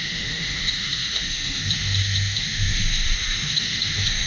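Night-time insect chorus: a steady high-pitched drone of crickets with short chirps repeating irregularly a few times a second.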